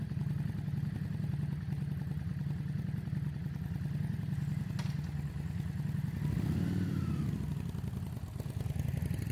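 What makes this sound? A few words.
motorcycle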